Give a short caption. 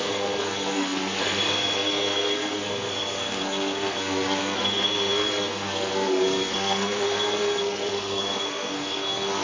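Upright vacuum cleaner running steadily on carpet: a constant motor drone with a high, steady whine over it.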